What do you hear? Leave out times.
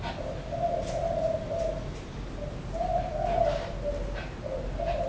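A dove cooing in the background.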